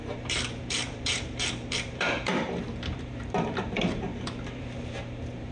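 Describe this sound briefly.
Ratchet wrench clicking in short runs of strokes as it backs out the last bolt holding a power steering gear box to the frame.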